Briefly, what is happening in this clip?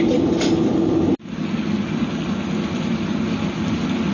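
Bolognese mince frying in a pan on a gas stove: a steady sizzle with a low hum underneath.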